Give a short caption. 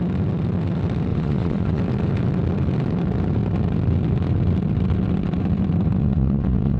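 Ariane 5 ECA lifting off, its two solid rocket boosters and Vulcain 2 core engine burning together.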